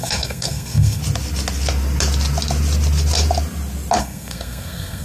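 Hands handling nail-stamping tools: soft rubbing and scattered small clicks, with a low rumble for a couple of seconds and one sharper knock about four seconds in.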